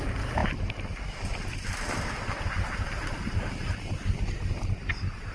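Wind rumbling and buffeting on a handheld camera's microphone, unsteady and gusty, with handling noise and a couple of small clicks.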